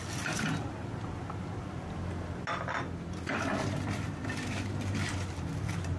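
A metal spatula clinking and scraping against a non-stick frying pan as fried chicken wings are tipped into the sauce: a handful of separate knocks, the sharpest about two and a half seconds in.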